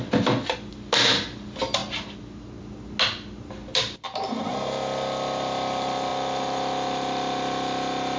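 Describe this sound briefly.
A few clicks and knocks of handling.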